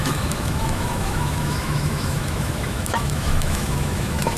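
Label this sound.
skewering chicken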